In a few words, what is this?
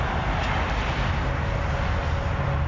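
vehicle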